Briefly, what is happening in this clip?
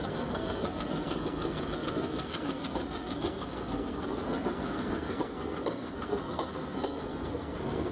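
Passenger coaches rolling past, their wheels clattering over rail joints and points in a continuous run of clacks and knocks over a steady rumble.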